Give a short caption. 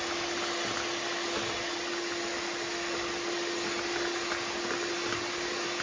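Electric hand mixer running steadily, its beaters whisking chocolate cake batter in a glass bowl.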